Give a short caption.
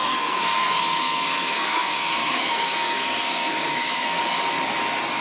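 Sheep-shearing handpiece on an overhead-drive down tube, running steadily as it cuts through a sheep's fleece. It makes an even whirring buzz with a constant tone in it.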